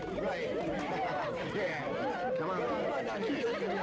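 Group chatter: several women's voices talking over one another in overlapping, excited babble, with no single speaker clear.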